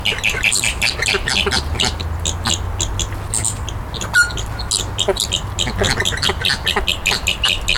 Poznan, zoological garden, flamingos pen